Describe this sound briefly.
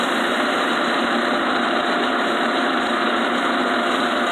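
Firewood processor (saw-splitter) running steadily with its chain conveyor turning, not yet cutting wood.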